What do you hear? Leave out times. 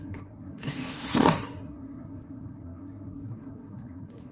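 Cordless drill-driver running in short bursts to drive screws into an LED street-light housing.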